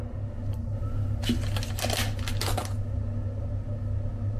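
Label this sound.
plastic wrapper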